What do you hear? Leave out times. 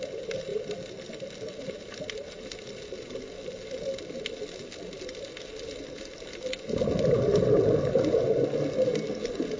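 Scuba diver's exhaled bubbles gushing from the regulator underwater.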